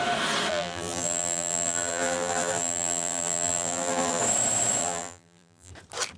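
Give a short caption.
Bandsaw running and cutting through a wood block.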